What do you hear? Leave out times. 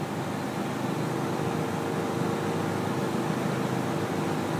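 Chris-Craft XK-22's 350 FLJ marine V8, a solid-lifter small-block Chevrolet, running at a steady speed as the boat runs across the water. Its note holds even throughout.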